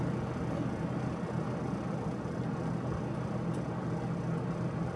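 A steady mechanical hum with a low buzz, a motor running without change.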